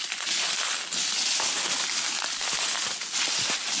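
Footsteps crunching and rustling through dry leaves and brush, one step after another in a walking rhythm.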